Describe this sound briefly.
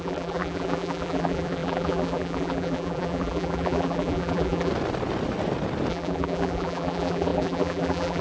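Wind buffeting the microphone: a steady rushing noise, heaviest in the low range.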